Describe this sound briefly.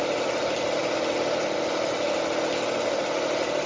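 16mm film projector running, a steady mechanical hum that does not change.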